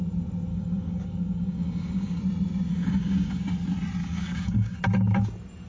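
A steady low hum, broken about five seconds in by one sharp, loud knock against the plastic bucket as it is handled.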